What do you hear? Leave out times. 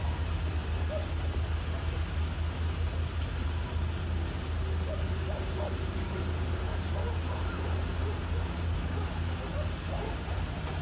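Steady, high-pitched chorus of insects, over a low steady rumble.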